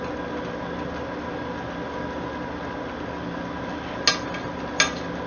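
Fudge mixture at a full boil in a saucepan, bubbling steadily while being stirred with a silicone spatula, over a faint steady hum. Two sharp taps near the end.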